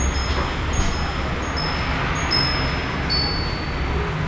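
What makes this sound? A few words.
chime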